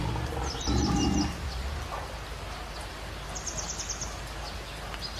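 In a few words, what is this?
lion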